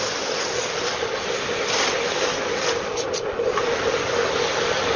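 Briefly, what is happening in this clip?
Wood lathe running while a hand-held turning tool cuts a large spinning wood blank: a continuous scraping hiss of shavings coming off the cut over a steady hum, broken by frequent irregular sharp ticks.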